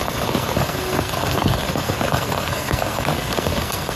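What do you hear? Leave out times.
Steady rain falling.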